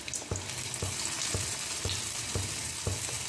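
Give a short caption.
Medu vadas (urad dal fritters) deep-frying in hot oil: a steady sizzle with frequent small pops.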